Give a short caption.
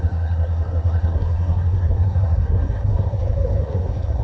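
Low steady rumble of a CSX diesel freight train.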